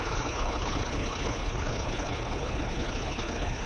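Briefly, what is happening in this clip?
Volvo B9R multi-axle coach under way, a steady mix of diesel engine rumble and road and wind noise heard from inside the cabin.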